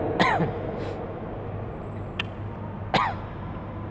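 A man clearing his throat twice, about three seconds apart, through a handheld microphone. Each is short and sharp, with a voiced tail that falls in pitch.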